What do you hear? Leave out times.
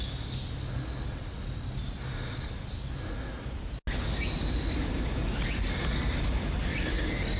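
Insects droning steadily in woodland.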